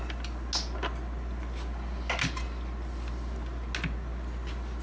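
Scattered light plastic clicks and taps as shredded vegetable is picked off a KitchenAid food processor's slicing disc and bowl rim, the sharpest about two seconds in, over a steady low hum.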